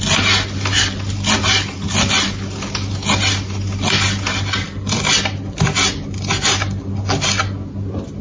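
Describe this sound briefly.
Kitchen knife chopping fresh leafy herbs on a wooden cutting board.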